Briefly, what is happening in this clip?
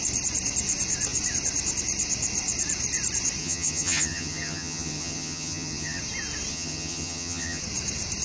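Insects chirring: a high, continuous pulsing trill, with a few faint bird chirps.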